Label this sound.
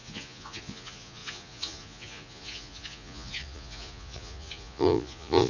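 pig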